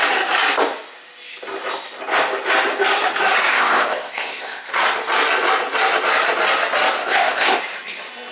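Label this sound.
file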